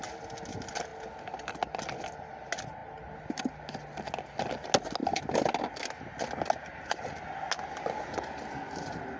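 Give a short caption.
Steady interstate traffic noise picked up by a handheld cell phone's microphone, with frequent clicks and rustles from the phone being handled.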